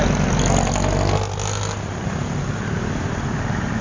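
Road traffic. A vehicle engine rumbles low and close for about the first second and a half, then fades, leaving steady traffic noise.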